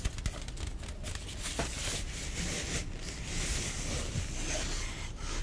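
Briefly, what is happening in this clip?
Fingers scratching and rubbing the woven wicker of a small planter basket held close to the microphone: a continuous run of crisp, crackly scratches and small clicks.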